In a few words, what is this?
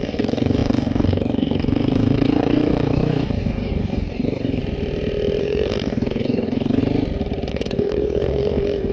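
dirt bike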